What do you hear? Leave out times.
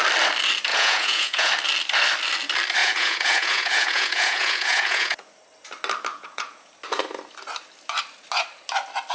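Plastic hand-press food chopper pumped by hand.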